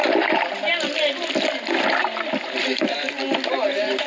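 Water splashing and sloshing in short, repeated strokes as hands wash and knead food in a plastic basin, with voices talking in the background.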